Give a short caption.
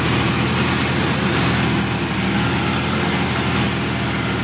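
Sonalika DI-50 RX tractor's diesel engine running steadily as the tractor drives along, heard from the driver's seat beside the upright exhaust stack.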